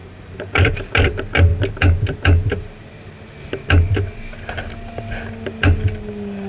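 Sharp clicks and knocks in the cockpit of a crashed, stationary Formula Renault 2.0 single-seater with its engine off: six in quick succession about half a second in, then two more spaced well apart. Faint falling tones join near the end.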